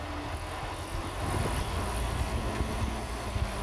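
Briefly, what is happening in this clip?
Heavy dump truck's diesel engine running steadily while its tipping body is raised and the soil load slides out.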